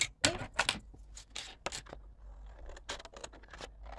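A sheet of paper handled and cut with scissors: a quick series of short, crisp snips and paper rustles, the loudest in the first second.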